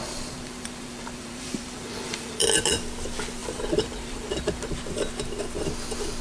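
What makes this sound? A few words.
metal parts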